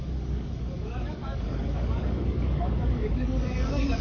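Steady low rumble of idling vehicle engines at a fuel station, with faint voices in the background.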